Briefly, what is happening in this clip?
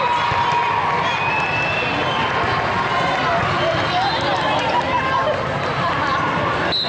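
Busy sports-hall ambience of an indoor volleyball tournament.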